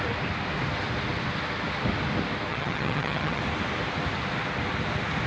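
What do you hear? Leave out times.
Sea surf washing onto a rocky shore, a steady rush, mixed with wind buffeting the phone's microphone.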